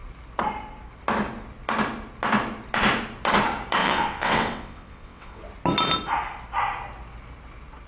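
A series of about seven sharp knocks, roughly one every two-thirds of a second, on a wooden block pressed against a piston to drive it into a cylinder bore of a HOWO diesel engine block. About five and a half seconds in comes a louder metallic clink that rings briefly, then a softer knock.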